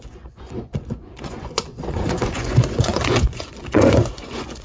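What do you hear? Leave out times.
Plastic shrink wrap crinkling and tearing as it is pulled off a metal lunch box tin.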